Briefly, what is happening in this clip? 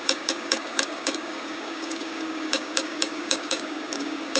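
Kitchen knife slicing a cucumber on a plastic cutting board.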